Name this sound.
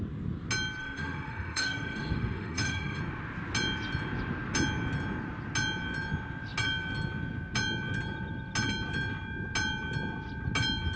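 crossing bell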